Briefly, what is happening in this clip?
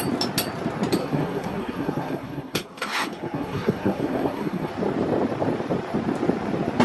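Steady mechanical background noise in a garage, broken by scattered sharp metallic clicks and clinks of hand tools working on the engine.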